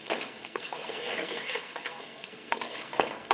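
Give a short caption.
Steel ladle scraping and clanking against a kadai as onions, chillies and curry leaves are stirred and sizzle in hot oil. A steady frying hiss runs under irregular scrapes, a few of which ring like struck metal.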